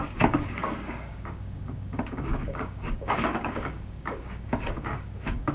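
Knife cutting down into a cheesecake in a foil pie tin: scattered small clicks and short scrapes as the blade goes through the cake and touches the tin.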